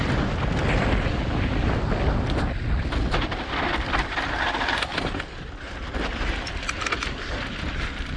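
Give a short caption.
Mountain bike ridden fast over rocky dirt singletrack: wind buffeting the bike-mounted camera's microphone and tyre rumble, broken by frequent sharp rattles and knocks as the wheels hit rocks.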